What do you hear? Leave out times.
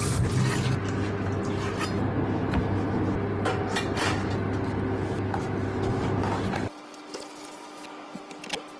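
Kitchen tap running in short spells.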